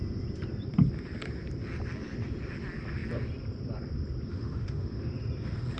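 Outdoor ambience around a small boat: a steady high insect drone over low rumbling wind and water noise, with one sharp knock about a second in, like something bumping the hull.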